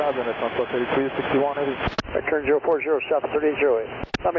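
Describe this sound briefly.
Air traffic control radio: pilots and an approach controller talking back and forth over a narrow-band aviation radio, with sharp clicks as transmissions key on and off.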